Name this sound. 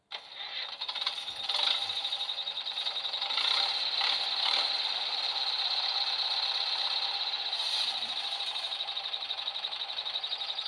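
tractor engine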